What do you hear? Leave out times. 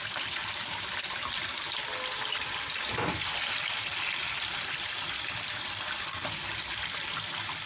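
Coated chicken pieces deep-frying in hot oil in a kadhai.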